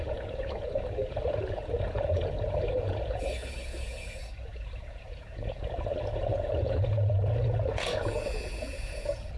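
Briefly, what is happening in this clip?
Scuba breathing heard underwater.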